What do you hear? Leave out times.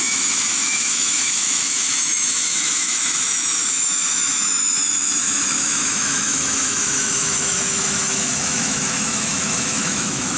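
Cessna 525B Citation CJ3 business jet taxiing with its two Williams FJ44 turbofans running, a steady jet noise with a high whine that slowly rises and falls in pitch as the jet turns.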